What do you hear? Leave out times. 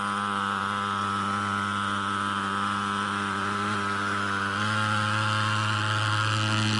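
Portable pulse-jet thermal fogger running, a loud, steady low drone with strong overtones.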